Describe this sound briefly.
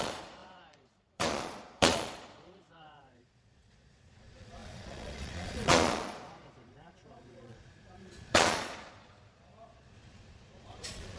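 Handgun shots fired one at a time at a paper target, about a dozen in all.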